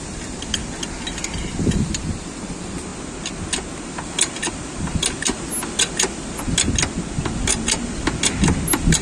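Sharp metallic clicks and clanks, irregular and coming a couple of times a second from about halfway, with a few dull thuds, as a T-150K tractor's rear half-frame is jacked up and the worn vertical pin of its articulation joint shifts in its bushing.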